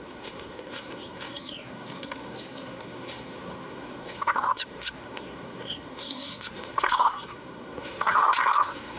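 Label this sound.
ptarmigan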